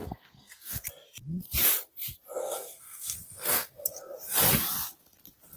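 Rustling of a padded winter jacket and handling noises as a thermometer is tied onto a tree trunk, heard as a string of short irregular scuffs.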